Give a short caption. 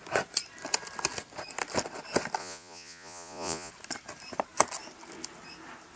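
Box cutter scoring and slitting the packing tape on a cardboard shipping box: scattered scratches, clicks and short tearing strokes.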